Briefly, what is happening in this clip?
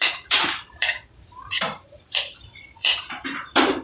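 Eating sounds: a metal spoon clicking and scraping against a steel wok in irregular sharp strokes, with chewing of chicken intestines and rice.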